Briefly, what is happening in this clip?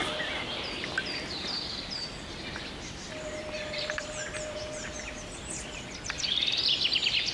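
Several songbirds singing in a forest, overlapping chirping and twittering phrases coming one after another, over a faint steady background hiss.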